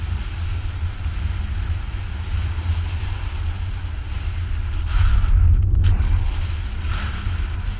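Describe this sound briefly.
Wind buffeting a GoPro HERO4 microphone in paraglider flight.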